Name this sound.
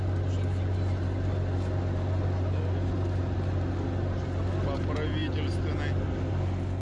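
car interior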